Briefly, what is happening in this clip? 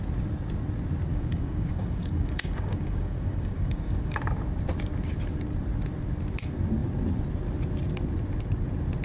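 Fingers handling the opened plastic housing and circuit board of a Sony Reon Pocket 2, giving scattered small clicks and scratches while the board is pried and lifted, over a steady low background noise.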